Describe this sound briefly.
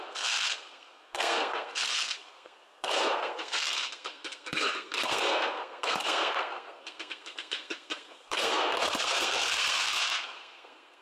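Fireworks display.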